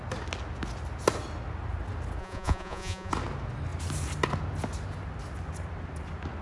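Tennis rally on an outdoor hard court: a handful of sharp pops from rackets striking the ball and the ball bouncing, the loudest about one and a half seconds in, with players' footsteps and shoe scuffs on the court over a steady low hum.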